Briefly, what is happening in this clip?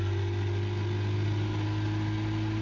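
Boat's outboard motor running steadily under way.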